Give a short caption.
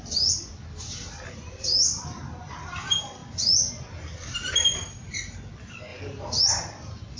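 Small bird chirping over and over.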